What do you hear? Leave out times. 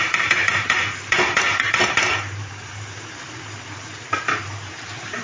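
Metal spoon scraping and clattering on a steel plate as chopped bottle gourd is pushed off it into a pot of frying chicken masala, over a steady low sizzle.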